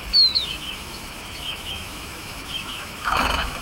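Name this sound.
songbird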